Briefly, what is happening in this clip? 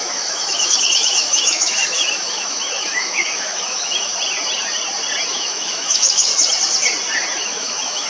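Tropical forest ambience.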